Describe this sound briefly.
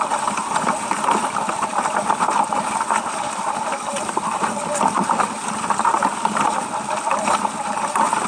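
Water rushing and splashing along the hull of a sailing yacht under way, a steady wash broken by many short, uneven splashes and crackles.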